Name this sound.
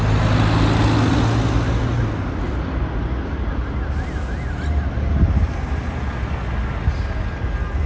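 tram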